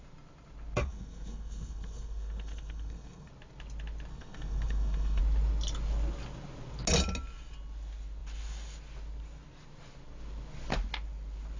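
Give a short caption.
A metal soup pot of beef seaweed soup being handled on a portable gas burner: several sharp clanks and knocks as it is lifted, tilted to pour off some broth, and set back down, over a steady low rumble.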